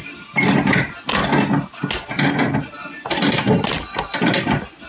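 Car jack under a router table being worked to raise and lower the router: repeated creaking mechanical strokes, about two a second, with sharp clicks among them.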